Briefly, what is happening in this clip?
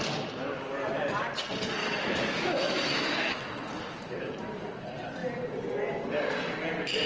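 Indistinct chatter in a large hall, with floor shuffleboard discs sliding across the wooden floor and a few sharp knocks as discs strike.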